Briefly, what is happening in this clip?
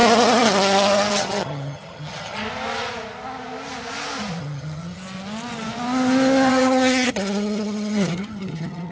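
Rally car engines revving hard, their pitch climbing and dropping again and again through the gear changes as the cars pass at speed.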